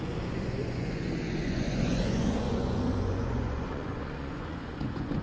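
A car driving past over the level crossing, its tyre and engine noise swelling to a peak about two to three seconds in and then easing off.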